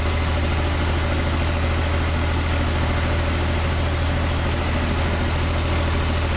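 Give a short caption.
UTB 445 tractor's four-cylinder diesel engine running steadily at a constant speed, heard from inside the cab, while it drives a rear-mounted rotary tiller through the soil.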